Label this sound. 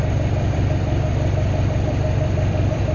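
track loader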